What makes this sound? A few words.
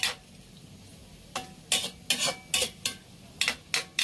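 wok stirring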